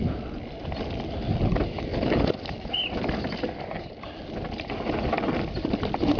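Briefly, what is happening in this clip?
Downhill mountain bike riding fast down a dirt trail: wind buffeting the camera's microphone, tyre noise on the dirt and the rattle of the bike over bumps.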